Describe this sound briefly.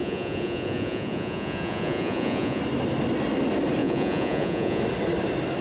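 Double-stack intermodal freight cars rolling past at speed: a steady, loud rumble of steel wheels on rail.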